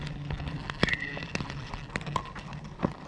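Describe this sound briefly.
A disturbed swarm of giant honey bees (Apis dorsata) buzzing in a steady low hum as their comb is cut away, with many sharp clicks and knocks over it.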